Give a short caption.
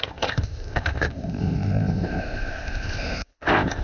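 Underwater bubbling and gurgling, typical of a scuba diver's exhaled bubbles, with scattered sharp clicks.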